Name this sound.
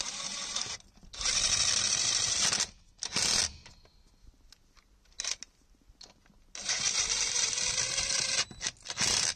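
impact wrench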